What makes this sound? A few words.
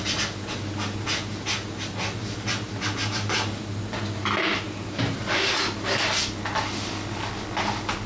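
writing on paper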